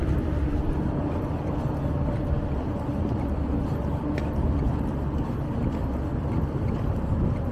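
Wind buffeting the microphone, an uneven low rumble.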